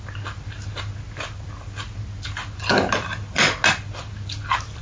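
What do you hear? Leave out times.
Close-miked chewing of a mouthful of sautéed cabbage and grilled meat: soft wet crunching and mouth clicks.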